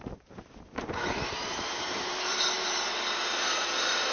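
A few knocks, then from about a second in a power tool running steadily, a dense grinding, sawing noise of renovation work on a house.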